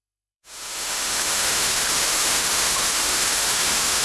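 Dead silence, then a loud, steady hiss of rushing noise, like static or pouring water, fades in under a second in and holds evenly.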